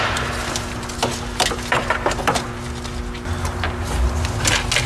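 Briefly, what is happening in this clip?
Scattered light clicks, taps and rustles of gloved hands handling an HID headlight wiring harness and ground wire among the hoses and parts of an engine bay, over a steady low hum.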